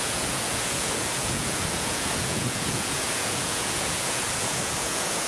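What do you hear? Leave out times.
Steady heavy rush of a tall waterfall crashing onto boulders: an even roar of falling water.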